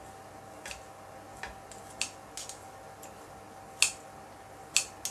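Metal kitchen tongs clicking as grilled pork slices are picked up and set on a bowl of noodle salad: about eight short, sharp, light clicks, the loudest about four and five seconds in.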